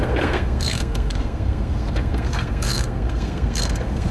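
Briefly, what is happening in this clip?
Ratchet wrench with a 27 mm socket clicking in short runs as the oil filter housing cap of a Hyundai i40 diesel engine is loosened, over a steady low hum.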